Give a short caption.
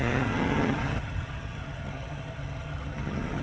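Motorcycle engine pulling up through the gears with rising pitch, over a steady rush of wind.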